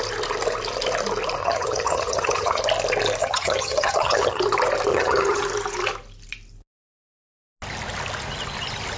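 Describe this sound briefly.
Running water trickling and splashing.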